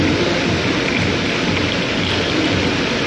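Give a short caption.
Blue windshield washer fluid pouring steadily from a jug into the washer reservoir's filler neck, a continuous trickle of liquid. It is a long pour into a reservoir that takes a lot of fluid.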